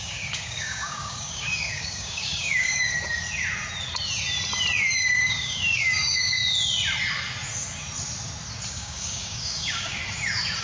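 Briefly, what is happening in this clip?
Birds calling.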